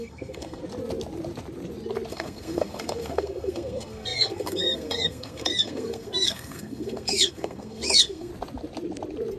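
Domestic pigeons cooing in their loft, a steady run of low repeated coos. Midway, a small bird adds a string of about eight high chirps over some four seconds.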